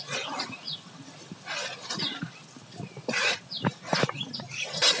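A hand squeezing and mixing moist batter of grated bottle gourd and gram flour in a metal bowl, making wet squelching, rustling strokes about every second and a half.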